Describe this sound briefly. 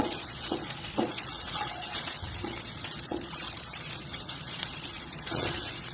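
Green chillies and garlic cloves sizzling in hot oil in a kadai, with a continuous frying hiss. A wooden spatula stirs them, scraping and tapping the pan many times.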